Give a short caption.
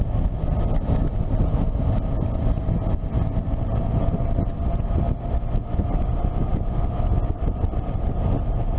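Motorcycle riding at a steady cruise: an engine note that drifts slightly in pitch over heavy wind buffeting on the camera microphone.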